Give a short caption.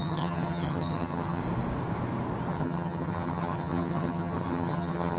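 Small woodland birds chirping in short high notes over a steady low background rumble.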